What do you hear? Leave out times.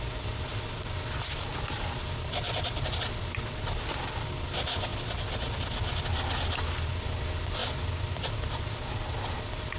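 TWSBI ECO fountain pen's steel nib scratching faintly across Clairefontaine paper as it writes cursive, in many short irregular strokes and ticks, over a steady low room rumble.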